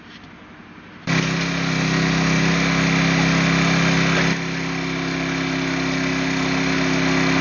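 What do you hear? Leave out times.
Hydraulic rescue cutter at work on a burned-out car's body.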